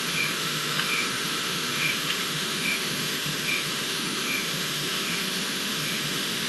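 An animal calling: a short high chirp repeated steadily, a little more than once a second, over a steady background hiss.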